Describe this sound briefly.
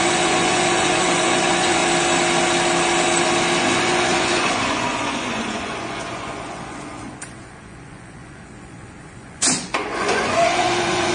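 Small CNC turret lathe running with a steady multi-tone motor sound as it machines a metal bar.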